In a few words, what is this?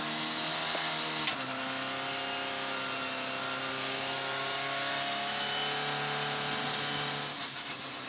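car engine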